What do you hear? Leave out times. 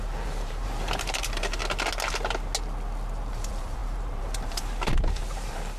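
Fireworks going off.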